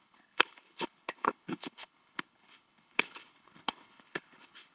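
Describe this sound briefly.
Tennis balls being struck and bouncing on a court in an ongoing exchange.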